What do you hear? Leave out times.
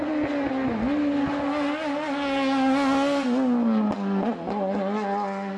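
Several touring race cars' engines at full throttle climbing a hill, one after another. The engine note rises and drops sharply again and again as the cars shift up through the gears.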